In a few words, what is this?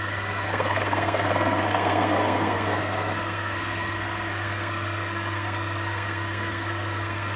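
lathe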